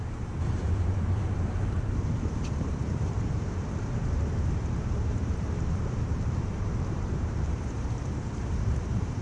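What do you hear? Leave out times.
Wind rumbling on the microphone, over the steady rush of river water and traffic on a highway bridge.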